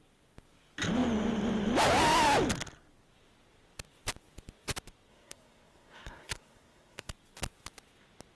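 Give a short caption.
A tiny FPV whoop drone's brushless motors spinning up in crash-flip (turtle) mode to right the upturned drone: one short burst.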